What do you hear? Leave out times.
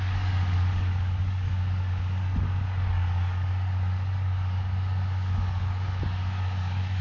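John Deere tractor's diesel engine working under load as it pulls an Opico Vari Disc harrow through compacted, flood-damaged soil. The sound grows steadily louder as the tractor comes closer.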